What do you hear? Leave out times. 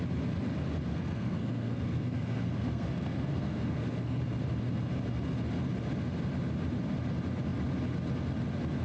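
Steady, loud cabin roar of an Embraer ERJ-135 regional jet in flight: turbofan engine noise and airflow heard from inside the cabin.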